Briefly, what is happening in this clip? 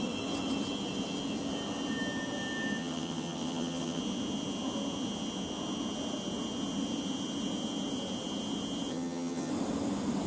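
Thameslink Class 700 Desiro City electric train close by, its electrics giving a steady high-pitched whine over a low hum.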